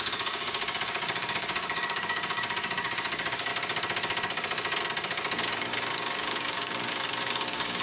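Impact wrench with a 21 mm socket hammering rapidly on the lower shock nut, breaking it loose. Near the end the hammering gives way to a steadier run as the nut spins free.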